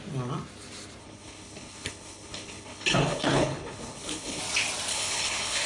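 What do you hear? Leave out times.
Sharp knocks of a mixing bowl on a wooden board as risen bread dough is turned out onto it.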